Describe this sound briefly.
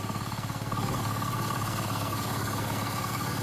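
Table saw with a large circular blade running and ripping a wooden board lengthwise.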